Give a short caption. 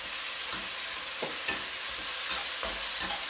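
Minced chicken and holy basil sizzling in a nonstick wok with a steady hiss.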